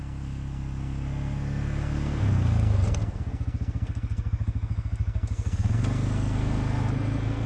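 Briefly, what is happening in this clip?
CFMOTO CForce 520L ATV's single-cylinder four-stroke engine revving up and easing off over and over while plowing snow.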